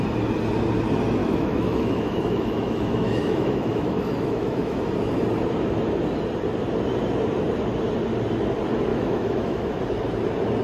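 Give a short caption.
New York City subway train running through the station with a loud, steady rumble and rail noise.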